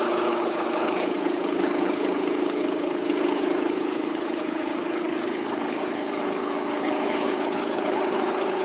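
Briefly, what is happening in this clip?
Small rice husker and milling machine running steadily under load, its motor and belt-driven milling rotor giving a loud, even hum. Over it is a hiss of grain and husks streaming through the mill and out of the chutes.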